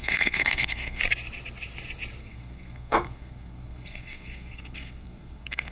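Small metal clicks and light scraping as a spring-jaw bearing tool for miniature fishing-reel bearings is worked, its jaws snapping open with a small, sharp snap.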